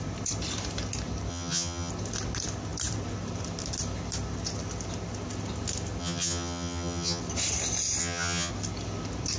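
Crab shells being cracked and picked apart by hand while eating, giving scattered sharp snaps and clicks, the loudest about six seconds in, over a steady low hum.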